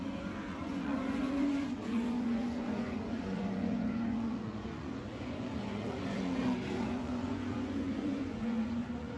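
Several street stock race cars' engines running hard in a race, their pitch rising and falling over and over as the cars accelerate and back off.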